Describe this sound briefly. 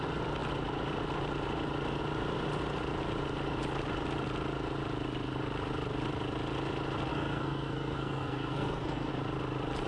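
Motorcycle engine running steadily while riding.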